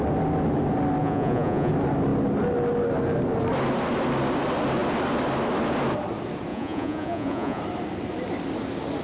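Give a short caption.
Bus engine running steadily, heard from inside the passenger cabin with road and wind noise through the open window.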